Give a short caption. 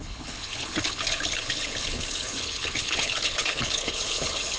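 Kitchen tap running into a stainless steel sink while hands are rinsed and rubbed under the stream.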